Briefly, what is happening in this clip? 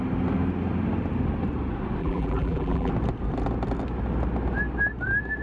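Steady engine and road rumble inside a van's cab at cruising speed on a wet road.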